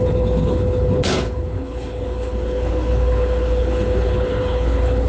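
Interior noise of an M7 railcar restroom: a steady low rumble with a constant hum running over it. A single sharp knock sounds about a second in.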